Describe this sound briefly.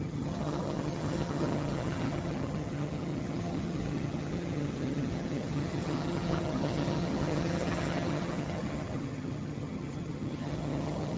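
Ocean surf breaking on a sandy beach.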